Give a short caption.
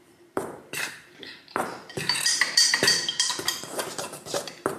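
A spoon stirring flour and salt in a mixing bowl, clinking and scraping against the bowl in repeated irregular strokes, several of them ringing briefly.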